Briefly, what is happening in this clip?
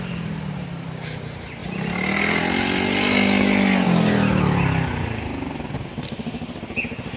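Road traffic passing close by: vehicle engines rising and falling in pitch as they accelerate past.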